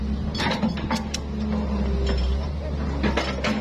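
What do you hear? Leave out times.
Hyundai crawler excavator's diesel engine running steadily while the bucket digs into the soil and roots, with repeated sharp clanks and knocks from the bucket and its linkage.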